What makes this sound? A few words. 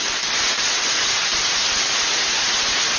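firework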